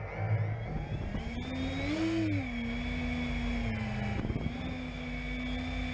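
Brushless motors and propellers of a 12S X-class FPV quadcopter, heard from its onboard camera: a steady multi-tone hum whose pitch rises briefly about two seconds in, then holds with small dips, over a low rumble of wind on the microphone.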